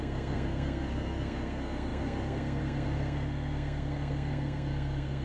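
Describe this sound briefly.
Yamaha Bear Tracker 250 quad's single-cylinder four-stroke engine running as it climbs a gravel track. Its low note grows stronger and eases off several times.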